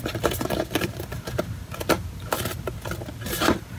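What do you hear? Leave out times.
Poster board being handled: a card roof pressed down onto a card house over double-sided adhesive, giving scattered light taps, scrapes and crackles of stiff paper.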